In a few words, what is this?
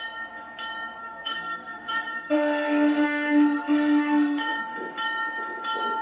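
locomotive bell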